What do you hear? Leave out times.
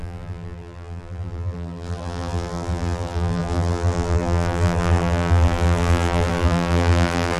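Rushing water of a waterfall.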